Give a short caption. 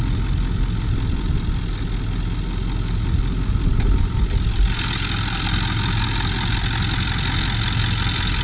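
1999 Ford F-250 Super Duty's 7.3-litre Power Stroke turbo-diesel V8 idling steadily.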